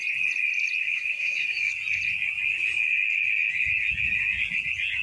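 A steady, high-pitched insect chorus that does not pause, with a faint low rumble in the middle.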